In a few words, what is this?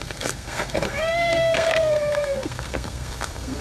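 cat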